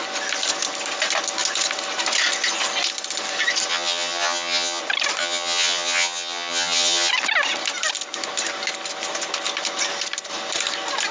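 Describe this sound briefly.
Metal utensils scraping and clinking against a stainless steel bowl in quick, irregular strokes while cold noodles are mixed with their spicy seasoning paste.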